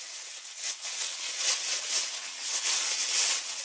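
Thin plastic bag crinkling and rustling as it is pulled open and peeled off a piece of raw pork by hand.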